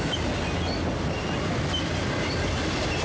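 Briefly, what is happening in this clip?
Freight train of autorack cars rolling past close by: a steady loud rumble of steel wheels on rail, with wheels clicking over the track and occasional short wheel squeals.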